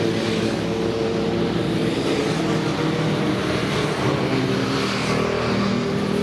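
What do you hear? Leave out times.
Several supersport motorcycles with open exhausts running at low revs, riding slowly in a group. Their engines overlap in a steady drone.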